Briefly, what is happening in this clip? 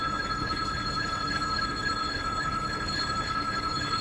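Russian level-crossing warning bell ringing continuously while the crossing is closed, a steady electric ringing that holds unbroken throughout.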